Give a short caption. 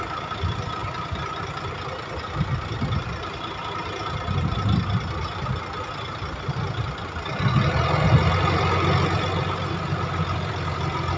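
Heavy dump truck's diesel engine running steadily at idle while its tipper bed is raised.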